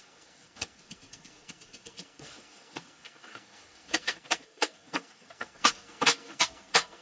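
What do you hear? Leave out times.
Sharp plastic clicks and snaps, many in quick runs, as a Dell Latitude 5490 laptop's battery is seated and its plastic rear cover is pressed back into its clips.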